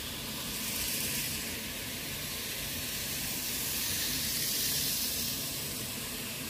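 N-scale model freight train running on Kato track, a faint hissing whir of its motor and wheels. It swells briefly about a second in and more strongly about four to five seconds in, as the train passes close by.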